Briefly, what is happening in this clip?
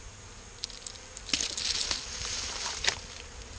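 Honeybee colony buzzing steadily from an opened hive box, a serious roar that the beekeeper guesses means the colony is queenless. A few knocks and rustles of the hive cover being pried off, lifted and set down.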